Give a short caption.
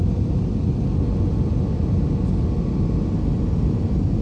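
Jet airliner cabin noise on descent, heard from a window seat over the wing: a steady low rumble of engines and airflow.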